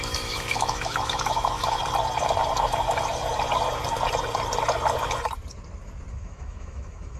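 Electric bottled-water dispenser pump running with a steady hum while water pours from its spout into an enamel mug. The pump and the pouring cut off together about five seconds in, and a couple of light clicks follow near the end.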